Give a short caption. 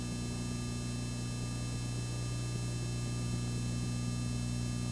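Steady low electrical hum with faint high whine.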